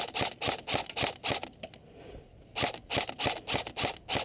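Airsoft rifle firing a rapid string of semi-automatic shots, about five or six sharp clicks a second, pausing for about a second and then firing another string.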